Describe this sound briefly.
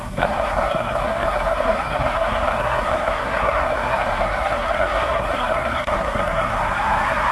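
Heavy rain pouring onto a flooded road, with the steady low hum of a vehicle engine underneath.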